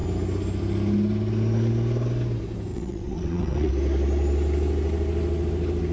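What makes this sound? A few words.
truck engine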